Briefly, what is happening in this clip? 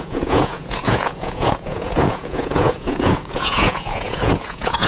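Close-up biting and chewing of a crumbly rainbow-dyed ice slab.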